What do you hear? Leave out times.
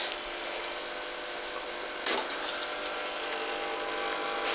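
Steady electrical hum, with a few sharp clicks.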